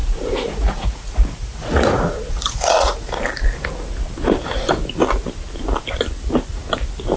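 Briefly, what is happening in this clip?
A man chewing and biting pieces of grilled shashlik, close to the microphone: irregular wet smacks and small crunchy clicks.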